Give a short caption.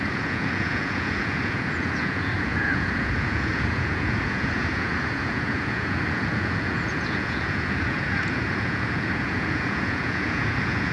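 Steady wind hiss through the pine treetop, with a few faint, short bird chirps.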